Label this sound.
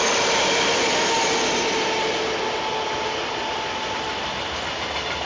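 freight train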